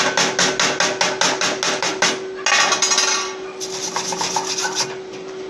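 Steel chipping hammer knocking slag off a fresh weld bead on square steel tube, quick ringing metal strokes about five a second. About halfway in it gives way to a wire brush scrubbing the weld clean.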